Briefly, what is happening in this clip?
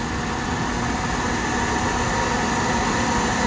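Electric drive motor and gearing of an Aronson 20-ton welding turning roll running, turning the rollers: a steady mechanical hum with a faint whine, growing slightly louder.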